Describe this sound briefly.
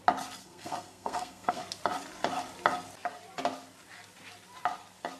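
A spatula stirring coriander seeds and dried red chillies in a little oil in a nonstick pan, roasting the spices.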